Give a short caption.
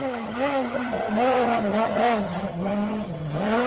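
Rally car's engine revving hard on a stage, the pitch swinging up and down again and again with throttle and gear changes as the car comes closer and gets loud.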